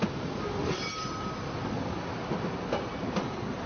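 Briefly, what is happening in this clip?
SEPTA electric multiple-unit commuter train sounding its air horn as it approaches.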